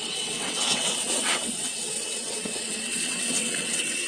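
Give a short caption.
Small electric motor of a TT-scale Tillig BR 23.10 model steam locomotive whining steadily as it runs on the track, its pitch wavering slightly, with a few sharp clicks along the way.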